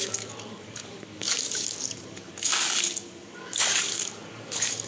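Water poured from a plastic bucket splashing onto shoes on concrete, in four short splashes about a second apart.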